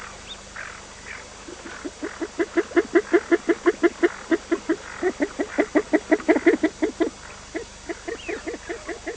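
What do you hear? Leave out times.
Female Barrow's goldeneye calling her ducklings to follow.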